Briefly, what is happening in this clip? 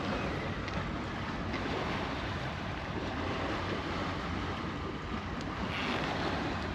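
Steady outdoor wash of sea surf and wind buffeting the microphone.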